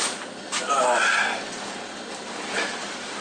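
A short rustle near the start as groceries are pulled out of a backpack, then a brief murmur of a man's voice and faint handling noise.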